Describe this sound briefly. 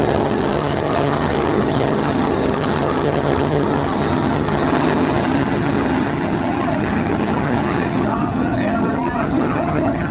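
IMCA Modified dirt-track race cars' V8 engines running together around the oval, their pitch rising and falling as the cars accelerate and lift through the turns.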